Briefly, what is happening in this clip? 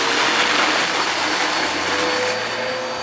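Bissell Helix upright vacuum cleaner switched on.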